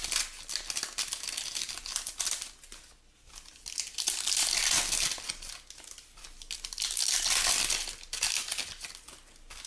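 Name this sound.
card pack wrapper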